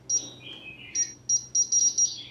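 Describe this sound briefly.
A crinkle-cut knife chops through a peeled potato onto a wooden cutting board.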